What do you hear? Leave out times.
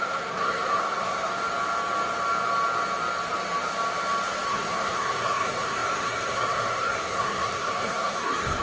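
Single-disc rotary floor buffer running steadily over a hardwood floor, a steady whine over a motor hum. Its pad is scrubbing and abrading the old finish to prepare the floor for a new coat.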